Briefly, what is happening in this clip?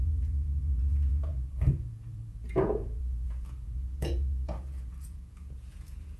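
Tarot cards being handled and shuffled: scattered soft clicks, taps and rustles of the card stock.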